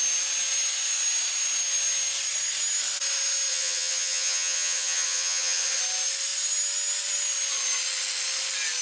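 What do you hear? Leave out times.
Electric angle grinder with an abrasive disc running steadily as it grinds rust off steel.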